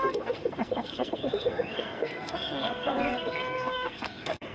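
Chickens clucking, with several drawn-out calls, among scattered short clicks.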